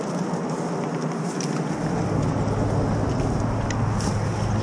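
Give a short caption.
Engine noise.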